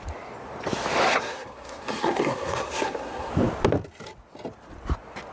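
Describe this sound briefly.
Wooden companionway washboards on a small sailboat being lifted out of their slides, giving a series of separate wooden knocks and scrapes.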